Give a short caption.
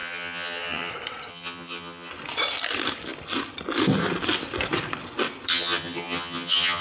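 Fried chicken drumsticks being eaten by several people: irregular crunching bites and chewing, with dishes and glasses clinking and the splash of drinks.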